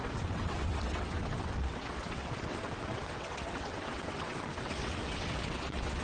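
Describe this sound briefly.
Steady rain falling on pavement, an even hiss with a low rumble underneath.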